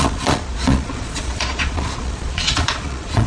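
Clear plastic stackable organizer drawers and small jars being handled and moved on a dresser top: a handful of sharp plastic clicks and knocks, the loudest two close together about half a second in, with some rubbing between them.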